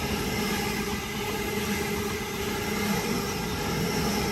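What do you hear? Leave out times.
Sydney Trains Tangara electric suburban train running past along the platform.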